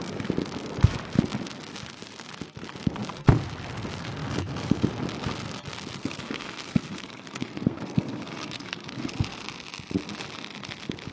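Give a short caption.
Fireworks going off without a break: a dense run of pops and crackles from rising shells and comets, with a few louder bangs scattered through.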